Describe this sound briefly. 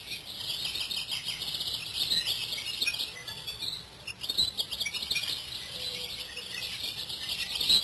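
Songbirds chirping and singing, a dense run of high-pitched calls with only brief pauses.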